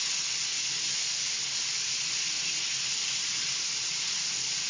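Beef schnitzels sizzling steadily in hot oil in a frying pan.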